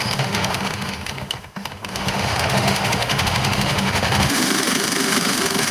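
Hand-cranked circular knitting machine running as it knits rounds of scrap yarn: a fast, steady clatter of needles and crank, with a brief let-up about one and a half seconds in.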